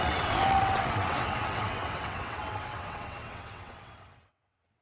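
Crowd applauding and cheering, with a few shouts or whistles over the clapping, fading away and ending about four seconds in.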